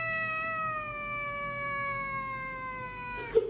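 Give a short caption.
Tabby cat giving long, drawn-out meows that slowly fall in pitch.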